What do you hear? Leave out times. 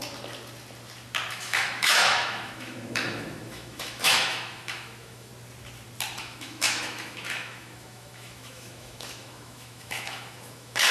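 A hand tool scratching across a large sheet of paper in about a dozen short, irregular strokes.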